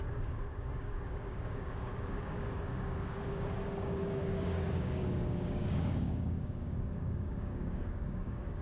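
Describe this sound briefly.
Wind rumble on the microphone and road and traffic noise while riding a bicycle down a city street.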